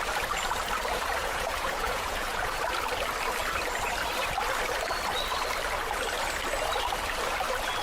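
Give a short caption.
A steady, even sound of flowing stream water, a continuous rushing hiss that does not pause or change.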